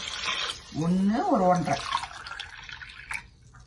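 Water poured into the stainless-steel inner pot of an electric pressure cooker over sautéed vegetables, splashing. About a second in, a short vocal sound rising then falling in pitch, louder than the pouring.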